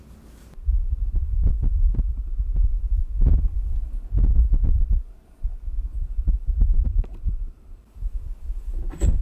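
Handling noise close to the microphone: heavy low rumbling thumps that start about half a second in, with several short knocks and a sharper knock near the end.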